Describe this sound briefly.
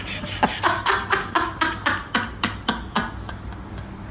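A person laughing under their breath: a run of about a dozen short chuckles that slow as they go.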